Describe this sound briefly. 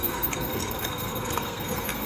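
Small electric motor running under heavy load, turning a belt-driven flywheel and pulley rig with a steady high whine and fast, even ticking. The motor is overloaded and too small for the load, and is smoking.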